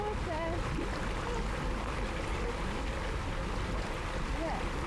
Bondgate Without, Alnwick, UK - overflow and uprising ...
overflow and uprising ... alnwick gardens ... open lavaliers clipped to sandwich box ... placed above one of four outflows of a large man made pond ... also water welling up from the middle of the pool ... only one chance to record so includes the visits of numerous folk ...